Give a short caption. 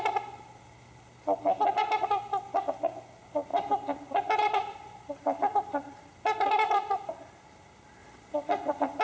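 Several trumpeter swans calling.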